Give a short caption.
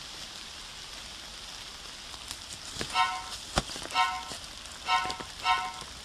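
Steady outdoor hiss in woodland.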